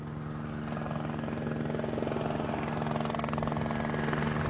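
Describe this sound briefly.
Helicopter sound: a fast, even rotor beat over a low engine drone, growing steadily louder as if the helicopter is approaching.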